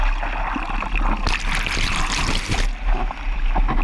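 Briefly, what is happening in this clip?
Seawater splashing and rushing over a surfboard-mounted action camera.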